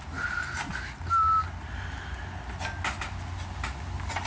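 A person whistles briefly: a faint held note, then a short, louder one. Light clicks of metal parts being handled follow.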